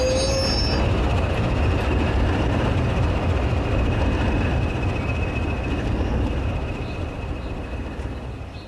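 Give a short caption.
OO gauge model train running on the layout's track, the wheels and motor giving a low rumble with a steady high whine over it. The sound fades steadily as the train moves away.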